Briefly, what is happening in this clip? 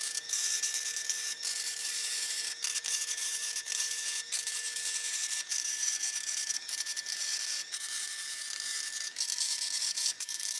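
MIG welding arc from a Longevity MigWeld 140 running .030" ER70S-6 wire on C25 gas, crackling as beads are laid on steel roll-cage tubing. It is stitch welding.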